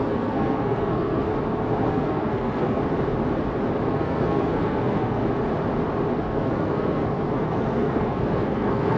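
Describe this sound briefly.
A 2023 Jeep Wrangler Rubicon driving at motorway speed: steady road, tyre and wind noise, with its 2.0-litre four-cylinder petrol engine running under it.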